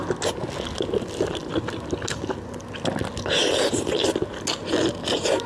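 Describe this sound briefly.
Close-up eating sounds of braised monkfish: wet chewing and mouth smacks with many sharp clicks and short crunches.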